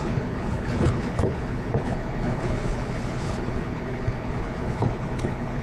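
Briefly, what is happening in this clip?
Kitchen and dining clatter.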